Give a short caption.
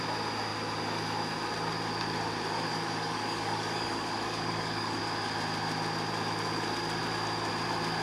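Compact Kubota tractor's diesel engine running steadily as it pulls a levelling board through a flooded paddy on steel cage wheels.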